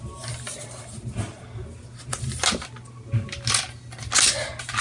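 Adventure Force toy dart blaster being handled and reloaded: a series of plastic clicks and clacks, growing louder, with two sharp snaps near the end.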